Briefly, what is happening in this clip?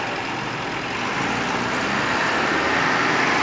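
Road traffic: a motor vehicle passing close by.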